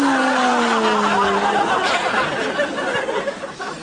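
A man's long, drawn-out cry of fright that slides down in pitch and stops about one and a half seconds in, followed by a busy spell of laughter.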